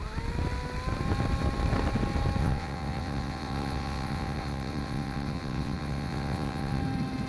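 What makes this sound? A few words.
model airplane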